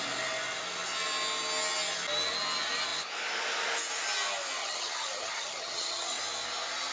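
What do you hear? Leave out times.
Continuous rasping and scraping as steel plate is worked by hand.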